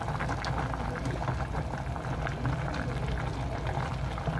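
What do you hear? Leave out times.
Beef and seaweed soup boiling in a stainless steel pot with steady bubbling, stirred with a slotted spatula that gives scattered light clicks against the pot.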